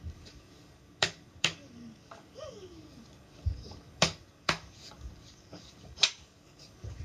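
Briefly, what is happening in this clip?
Wooden baby gym frame pieces knocking and clicking together as a leg is fitted onto the dowel crossbar: about five sharp irregular clicks with a few dull thumps between them.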